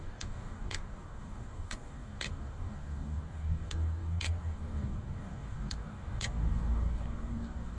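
Computer mouse button clicking: eight sharp clicks, mostly in pairs about half a second apart, as line end points are placed in a drawing program, over a faint low hum.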